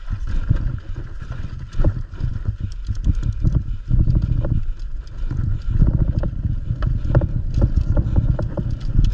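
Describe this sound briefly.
Mountain bike descending a rough trail at race speed: the frame, chain and components rattle and clatter over the bumps, with wind buffeting the microphone underneath.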